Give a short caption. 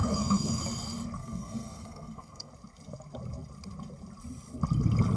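A scuba diver breathing through a regulator underwater.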